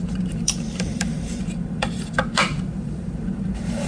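Several sharp clicks and taps of plastic model-kit parts being picked up, moved and set down on a tabletop, the loudest about two and a half seconds in.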